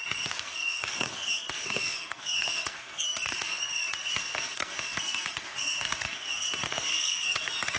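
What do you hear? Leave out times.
Fireworks and firecrackers crackling and popping in a dense, rapid, continuous string. A high chirping repeats steadily through it.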